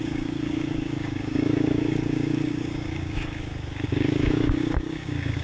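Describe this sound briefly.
Honda ATV's single-cylinder engine running at low speed, the throttle opening and easing off several times, with scattered sharp knocks and rattles from the quad jolting over rough ground.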